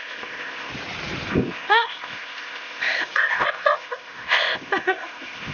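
A woman and a man laughing in short bursts, with a steady rushing noise underneath.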